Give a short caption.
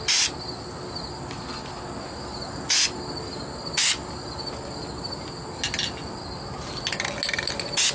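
Steady, high-pitched chirring of insects throughout.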